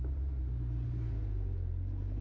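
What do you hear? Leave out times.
Caterham Super 7's engine accelerating away through the gears, its note rising and dropping back at each shift, heard from the open cockpit.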